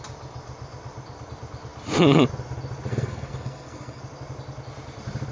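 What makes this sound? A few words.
dirt bike engine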